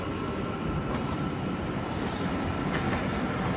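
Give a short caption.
Metro train running into the station with a steady rumble.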